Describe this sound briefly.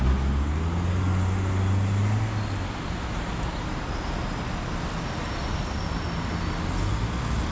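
Road traffic going past as a steady low rumble.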